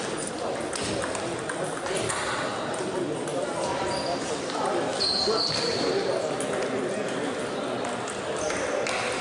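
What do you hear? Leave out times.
Table tennis balls clicking off bats and tables, irregular and overlapping from several games at once, over a steady murmur of voices in a large sports hall.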